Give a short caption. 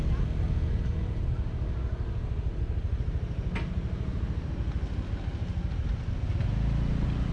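Motor scooter engine running steadily under way, heard from the rider's position.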